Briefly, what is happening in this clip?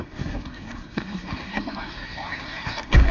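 A pickup truck's electric window motor running: a loud, annoying rattling and clicking over the truck's low rumble.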